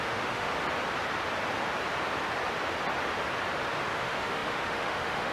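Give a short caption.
Steady rush of the Emory River flowing below.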